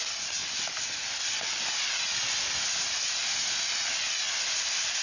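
Spinning ground-fireworks wheel, its many burning fire drivers hissing loudly and steadily, with a few faint crackles.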